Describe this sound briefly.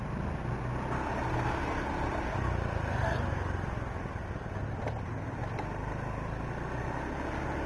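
Motor scooter riding along at low speed: a steady, low engine drone mixed with road noise.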